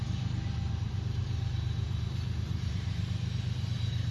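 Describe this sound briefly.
Diesel freight train running on the tracks: a steady low rumble throughout.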